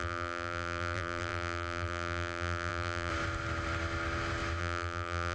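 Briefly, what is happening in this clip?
Yamaha 125 dirt bike engine under way.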